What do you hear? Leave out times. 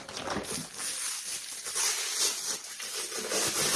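Thin clear plastic vacuum-seal packaging crinkling and rustling as it is torn open and pulled off a block of foam pet steps, with irregular crackles.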